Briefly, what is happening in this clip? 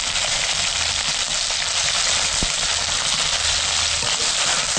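Chicken curry sizzling and frying in a hot pan while it is stirred, a steady hiss.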